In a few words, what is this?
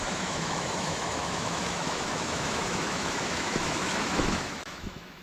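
water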